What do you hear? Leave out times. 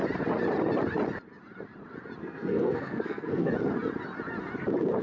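A huge flock of snow geese calling all at once, a dense din of overlapping honks.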